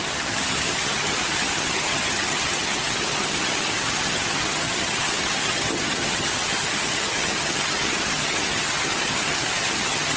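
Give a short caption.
Water pouring over a stepped weir, a steady rushing hiss.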